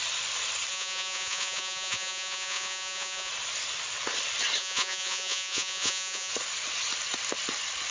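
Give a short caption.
Spice paste frying in hot oil in a wok: a steady sizzle, with the wooden spoon scraping and tapping against the pan as it is stirred.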